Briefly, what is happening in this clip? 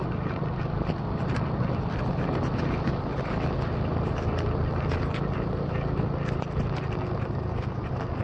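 Motorbike engine running at a steady road speed under loud wind and rain noise rushing over the microphone, with scattered small ticks.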